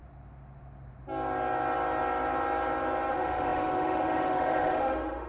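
CSX diesel locomotive's multi-note air horn sounding one long blast of about four seconds for the grade crossing. It starts sharply under one and a half seconds in and fades near the end, over a low rumble.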